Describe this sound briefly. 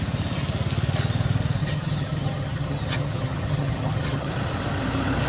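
Road traffic passing on wet asphalt: motor vehicle engines with tyre hiss.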